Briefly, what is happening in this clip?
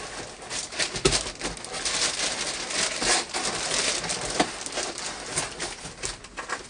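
Plastic wrapping crinkling and cardboard rustling and scraping as parts are worked out of a cardboard shipping box.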